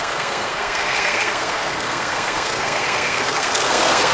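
River water rushing and churning, a steady noise that grows gradually louder.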